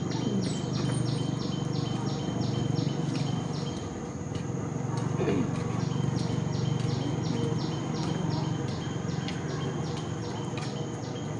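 Rhythmic high chirping, about four chirps a second, in two runs with a break of about two seconds near the middle. It sits over a steady high-pitched drone and a low background hum.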